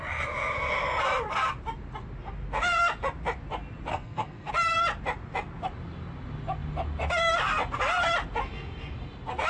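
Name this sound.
chicken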